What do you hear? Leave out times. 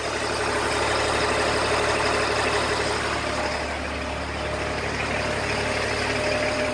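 An LMTV military truck's diesel engine idling steadily.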